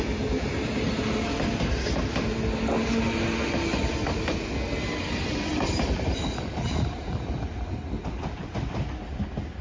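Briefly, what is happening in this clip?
Two coupled NS VIRM double-deck electric trains running past: a rumble of wheels on rail with many sharp clacks as the bogies cross rail joints and points, and short spells of wheel squeal.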